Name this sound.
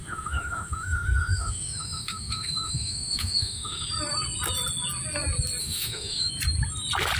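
water splash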